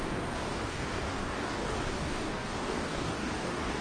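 Steady rushing of a fast-flowing river.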